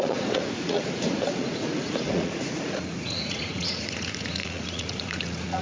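Hot water poured from a kettle onto matcha powder in a ceramic tea bowl, the pour starting a little past halfway and running steadily; a few light clicks of tea things being handled before it.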